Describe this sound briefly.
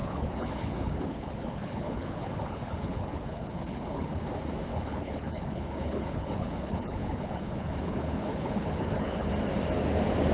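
InterCity 125 High Speed Train passing.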